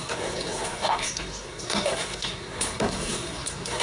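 Scattered light metallic clicks and taps of a hand tool and small parts inside a Honda Revo's opened engine as the upper roller rocker arm is worked loose, about one click every half second to second, with a sharper, ringing click near the end.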